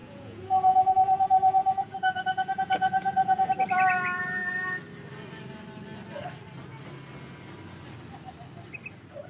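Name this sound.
bird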